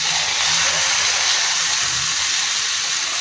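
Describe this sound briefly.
Hot frying pan sizzling as lemon juice hits the fried sweet potato cubes.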